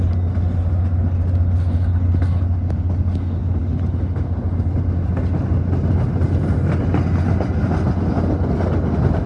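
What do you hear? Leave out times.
MBTA commuter train with an F40PH-type diesel locomotive moving past.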